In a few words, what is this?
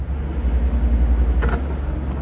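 car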